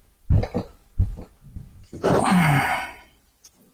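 A person's breathy sigh with a brief falling voiced tone, about two seconds in: the effort of pressing hard on a foam-flower mold. Before it come a couple of soft knocks from handling the mold.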